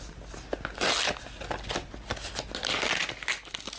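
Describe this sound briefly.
A paper envelope being torn open by hand, with irregular ripping and crinkling of paper in short bursts.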